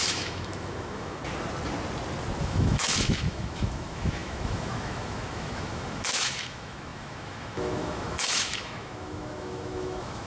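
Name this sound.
air rifle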